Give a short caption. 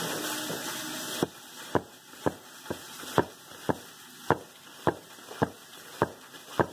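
A heavy 6 lb kitchen axe chopping an onion on a wooden cutting board.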